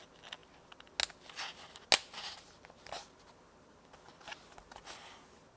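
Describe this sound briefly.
Tweezers picking small glossy heart stickers off a plastic sticker sheet and pressing them onto a paper journal page: a run of light clicks, taps and crinkles.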